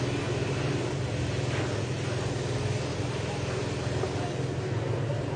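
Steady low engine hum, unchanging in pitch and level.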